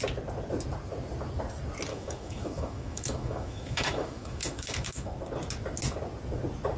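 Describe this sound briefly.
Plastic LEGO bricks and plates clicking and clattering as they are handled and snapped together, in irregular clusters of sharp clicks.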